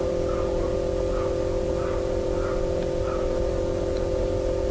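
Steady electrical hum with a few faint, soft fabric rustles as a small plush toy is handled and turned over.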